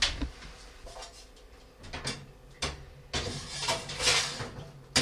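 Oven door opened and a baking dish of bread dough slid into the oven, with several clatters and knocks of metal and dishware against the oven rack.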